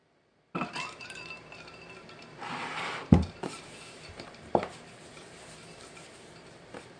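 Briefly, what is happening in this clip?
Electric hand mixer with twin beaters whipping heavy cream and sugar in a glass bowl.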